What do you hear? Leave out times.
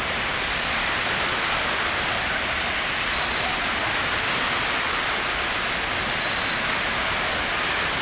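Loud, steady rushing of wind and waves at the shoreline, an even noise that never breaks or changes level.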